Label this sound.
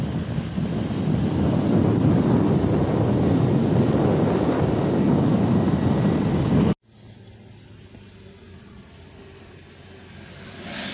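car wind noise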